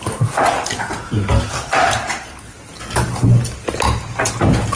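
A metal spoon clinking and scraping against a glass bowl as a soy-marinated egg and its marinade are scooped out: a handful of separate light clinks.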